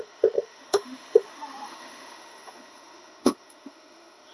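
A large screwdriver working a tight screw that holds an amplifier IC to its metal heat sink: a quick run of sharp metallic clicks in the first second and a half, then one more knock a little past the middle.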